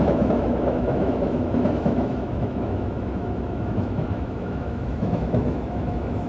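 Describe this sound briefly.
Yokohama Municipal Subway 3000A train running at speed, heard from inside the car: wheels rumbling on the rails, with steady tones from its Mitsubishi GTO-VVVF traction motors that shift slightly in pitch.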